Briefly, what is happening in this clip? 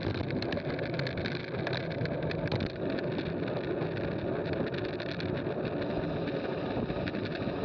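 Steady rush of wind over an action camera with mountain-bike tyres humming on asphalt, as a pack of riders goes at about 50 km/h. A few short clicks and knocks cut through now and then.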